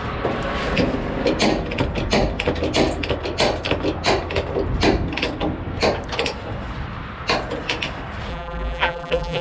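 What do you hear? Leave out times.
Ratchet chain binder being cranked to tighten a tie-down chain, its pawl clicking in irregular runs with the chain links clinking, over a steady low rumble.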